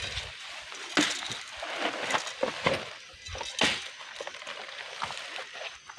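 Three sharp, chopping knocks about two and a half seconds apart, from oil palm fruit bunches being handled with a spiked pole and loaded, over faint rustling.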